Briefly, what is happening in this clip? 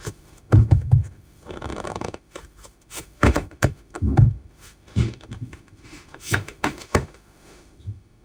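Tarot cards being riffle-shuffled.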